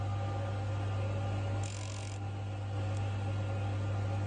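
Wheel-cutting spindle and Thornton's cutter on a Schaublin 102 lathe running steadily while cutting the teeth of a brass clock wheel, a steady hum with a short hiss about two seconds in.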